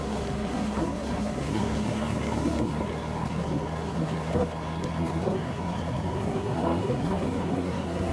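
Motorcycle engine running steadily while riding along a road, with road and wind noise; the engine note shifts about two and a half seconds in.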